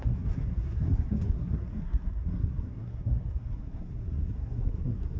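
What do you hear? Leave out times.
Wind buffeting the microphone of a camera on a moving Onyx RCR electric bike, a dense low rumble with scattered knocks, mixed with tyre and road noise.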